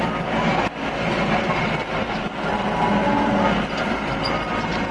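Doosan DX55 excavator's diesel engine running, with a dense mechanical clatter from the machine and a brief drop in level about a second in.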